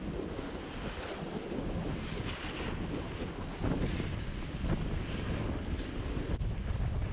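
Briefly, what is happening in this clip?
Wind rushing over the microphone of a downhill skier, with the skis hissing and scraping on packed snow in repeated swells as they turn.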